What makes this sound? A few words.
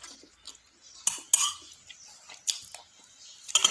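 cutlery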